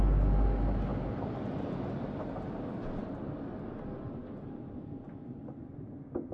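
Outdoor background noise: a heavy low rumble that stops about a second in, under a hiss that fades away steadily.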